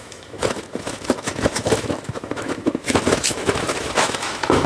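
Cardboard shipping box being opened by hand: irregular crackles, knocks and rustles of the cardboard and packing, with the busiest cluster a little past the middle.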